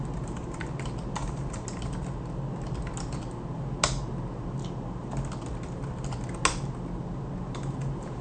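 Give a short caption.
Typing on a computer keyboard: irregular runs of keystrokes.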